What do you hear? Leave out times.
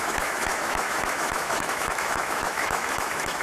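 A crowd applauding.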